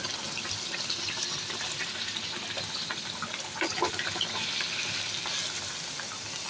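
Gol gappa puris deep-frying in hot oil in a kadhai, a faint steady sizzle as oil is spooned over them to puff them up. A couple of faint clicks about three and a half seconds in.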